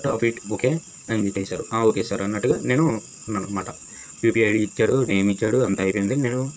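A person talking in short phrases with brief pauses, over a steady high-pitched hiss.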